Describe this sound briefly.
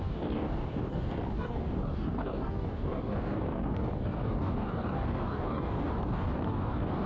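Steady, loud wind buffeting on a handlebar-mounted camera's microphone from riding a road bike at about 35 km/h.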